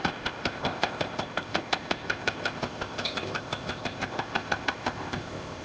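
Hydraulic rock breaker on a Hyundai HX480L excavator hammering rock in a steady rapid rhythm of about five blows a second, over the low running of excavator engines.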